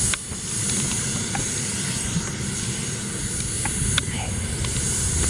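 JetCat P180 model jet turbine in an Aviation Design Diamond RC jet running steadily on the ground, most likely at idle: a high whine over a low rush, with a few faint ticks.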